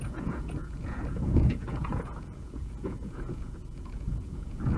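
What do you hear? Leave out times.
UAZ 2206 van driving slowly over a rough forest dirt track, a steady low engine-and-drivetrain rumble broken by irregular knocks and jolts from the body as it rides over bumps.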